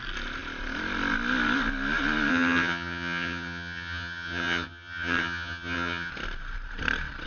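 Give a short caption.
Motocross bike engine revving hard and backing off as it is ridden round the track, its pitch climbing in several surges and dropping between them, picked up close by a helmet-mounted camera.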